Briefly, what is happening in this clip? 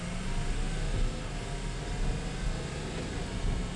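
6.0-litre Power Stroke turbo-diesel V8 of a Ford F-350 heard from inside the cab while accelerating.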